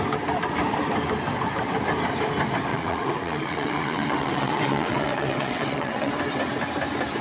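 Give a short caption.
Heavy diesel engines of earthmoving machinery running steadily under load.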